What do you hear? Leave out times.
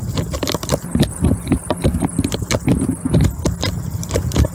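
Bicycle rolling fast over a bumpy dirt track: a dense, irregular rattling and knocking as the bike jolts over the ruts, over a steady low rumble.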